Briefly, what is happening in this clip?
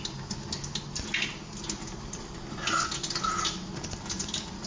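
A spoon stirring soup with floating dumplings in a stainless-steel pot: soft wet stirring sounds with a few sharp metal clinks, over a faint hiss of the heating liquid.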